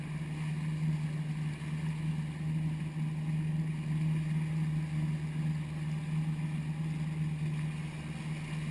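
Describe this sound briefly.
Jet ski engine running steadily at speed, heard from on board.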